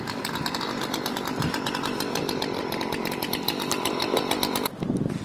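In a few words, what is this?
small engine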